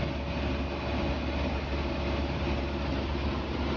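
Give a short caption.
Truck engine and road noise heard from inside the cab while driving on the highway: a steady, loud low drone with tyre and wind rush over it.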